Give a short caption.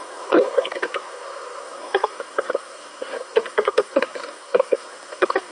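Typing on a computer keyboard.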